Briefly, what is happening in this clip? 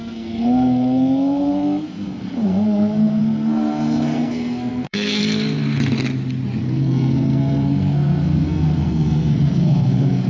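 Race-prepared cars accelerating past on a circuit, their engines revving with the pitch climbing and dropping back at gear changes.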